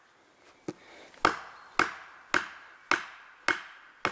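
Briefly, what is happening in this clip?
Small axe chopping wood.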